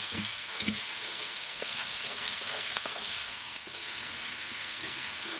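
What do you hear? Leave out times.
Sliced onions and spices frying in hot oil in a steel wok over a wood fire, stirred with a spoon.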